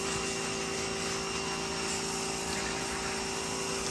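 A small motor running steadily: a constant hum with a fixed whine over a hiss.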